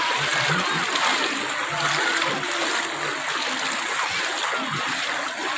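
Shallow river water splashing and flowing around bathers wading in it, with a crowd's voices and children's high calls mixed in.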